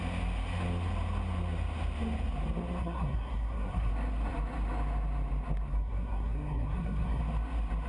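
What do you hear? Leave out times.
Onboard sound of an open-cockpit racing car's engine under hard driving, its pitch climbing with the revs and dropping sharply several times at gear changes and lifts for corners, with wind rush over the open cockpit.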